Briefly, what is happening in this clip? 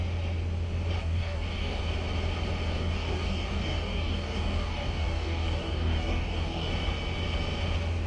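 VW Fun Cup race car engine running at low speed, heard from inside the cockpit as the car rolls slowly down the pit lane.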